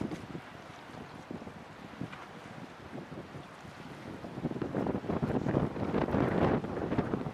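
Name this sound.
wind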